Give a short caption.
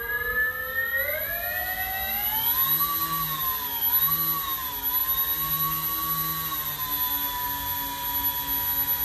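Radio-control Twin Otter model's two motors spinning its propellers on the ground.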